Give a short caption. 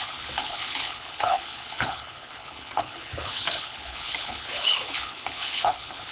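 Food frying and sizzling in a hot pan while being stirred, with a utensil knocking and scraping against the pan at irregular intervals.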